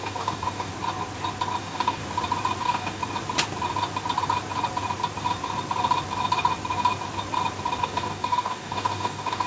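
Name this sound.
hum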